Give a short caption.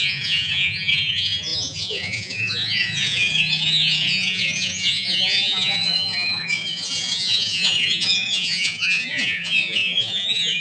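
Several caged songbirds in a singing contest, all singing at once in a dense, continuous chorus of chirps, trills and whistles. A few clear rising whistles stand out from the rest.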